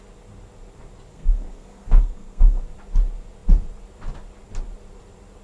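A run of about seven soft, low thumps, each with a light click, roughly two a second, starting about a second in.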